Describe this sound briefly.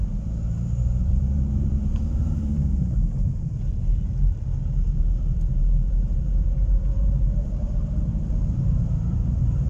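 A car driving along a paved road, heard from inside the cabin: a steady low rumble of engine and tyres.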